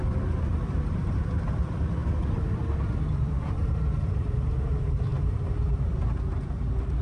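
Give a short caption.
Heavy goods truck's diesel engine running at low revs as the truck rolls slowly across a dirt yard, heard from inside the cab: a steady low rumble with a faint wavering whine above it.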